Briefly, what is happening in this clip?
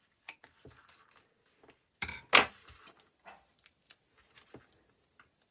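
Clear plastic panel with card strips being handled, turned and pressed on a table, giving scattered light clicks and crinkles.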